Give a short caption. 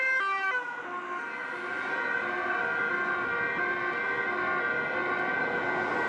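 Two-tone sirens of Dutch emergency vehicles, an ambulance and a police van, sound together. Their high and low notes alternate out of step with one another over the noise of passing traffic.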